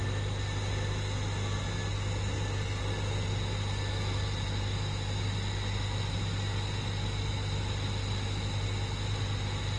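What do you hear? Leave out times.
TIG welding of a titanium tube under way: a steady low hum with an even hiss from the arc and welding setup, holding level with no break.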